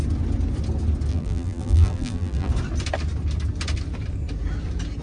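Low, steady rumble of a work van's engine and road noise, heard from inside the cab while it drives.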